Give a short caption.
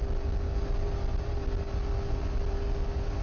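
Studebaker race car's engine running at a steady cruising speed, heard loud from inside the cabin: one steady drone that does not change in pitch, over a heavy low rumble.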